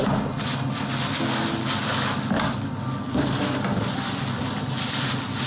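Plastic packaging crinkling and rustling as bagged accessories are handled and pulled out of a cardboard box, with a few knocks.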